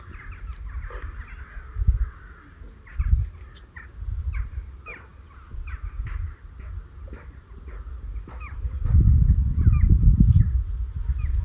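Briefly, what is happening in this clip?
Birds calling outdoors, a string of short harsh calls.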